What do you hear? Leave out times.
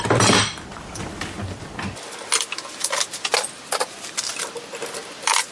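Metal F-style bar clamps being unscrewed and pulled off glued-up wooden timbers: a scattered series of sharp metallic clinks and clacks as they are handled.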